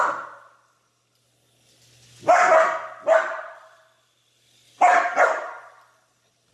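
Aussie doodle barking: one bark, then two quick pairs of barks, each echoing off the bare walls of the garage.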